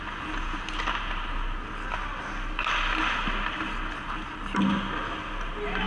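Live ice hockey play: skate blades scraping and carving the ice with a steady hiss. Two sharp loud impacts about two and a half and four and a half seconds in, with a few lighter clacks of sticks and puck.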